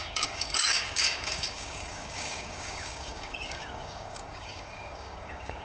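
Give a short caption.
Chain latch on a metal mesh farm gate clinking and rattling against the post as it is hooked shut.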